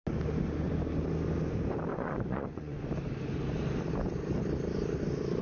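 Motor vehicle engine running steadily, with wind rushing over the microphone while riding along.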